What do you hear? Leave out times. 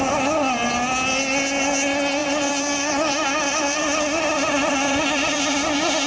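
Gas RC hydroplane's Zenoah two-stroke engine running flat out, a steady high buzzing note.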